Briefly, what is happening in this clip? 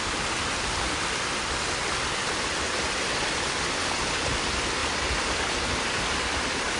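Wind rushing over a phone's microphone on an open chairlift: a steady hiss with an uneven low rumble underneath.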